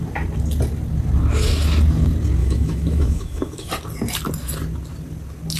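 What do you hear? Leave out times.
Close-miked chewing of a mouthful of noodles, quiet and low, with a few sharp clicks of forks against the plates.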